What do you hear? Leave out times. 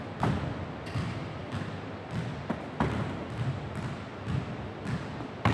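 Medicine balls and basketballs thudding and bouncing again and again as they are tossed up, caught and dropped onto a wooden gym floor.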